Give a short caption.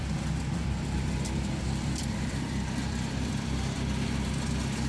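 Snow blower engine running steadily.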